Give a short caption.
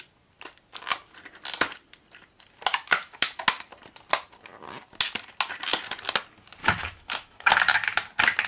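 Stiff clear plastic blister pack being cut with a utility knife and pried and torn apart by hand.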